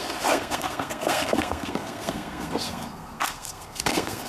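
Cardboard locomotive box being handled and closed on a wooden table: soft rubbing of card with a few sharp taps, the clearest about three and a half seconds in.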